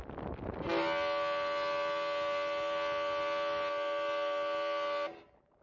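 The ferry Salish Raven's ship's whistle sounding one long steady blast of several notes at once. It starts about half a second in and cuts off sharply about four and a half seconds later.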